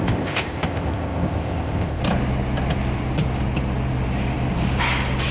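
2015 Ford F-150's 3.5-litre V6 idling steadily, heard from inside the cab. Over it come a handful of sharp clicks from the steering-wheel buttons being pressed, and a brief rustle near the end.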